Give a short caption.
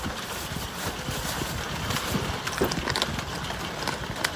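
Light rain falling on the wooden roof overhead: a soft steady hiss with many scattered, irregular taps of drops.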